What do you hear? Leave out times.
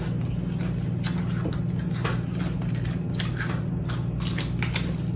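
Close-miked mukbang eating sounds.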